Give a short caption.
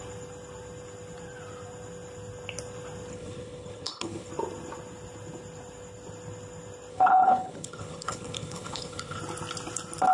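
Shallots tipped into hot oil in a nonstick kadai.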